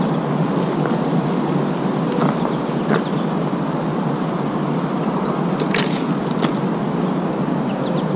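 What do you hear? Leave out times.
Steady outdoor background noise with a few brief, faint high chirps from small birds and a handful of short sharp clicks.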